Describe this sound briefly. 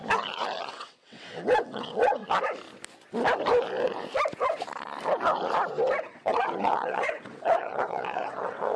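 Central Asian Shepherd Dogs (alabai) fighting, with rough snarling and growling broken by barks and yelps. Dense bouts of noise alternate with brief lulls.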